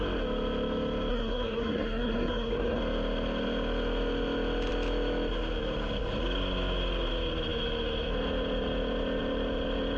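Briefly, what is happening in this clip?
Air-cooled VW 1200cc flat-four of a Elfin Crusader Formula Vee racing car at racing speed, heard from onboard.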